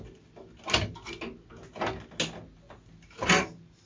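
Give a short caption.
Irregular clicks, taps and rustles of hands working inside an open desktop PC case: plastic cable connectors and wiring knocking against the metal chassis as the cables are moved and a graphics card is put back in place.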